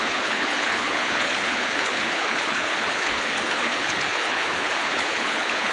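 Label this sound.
rain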